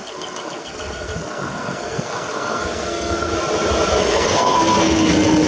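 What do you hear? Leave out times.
PKP Intercity ED161 (Pesa Dart) electric multiple unit passing at speed: a rising rush of wheels on rails.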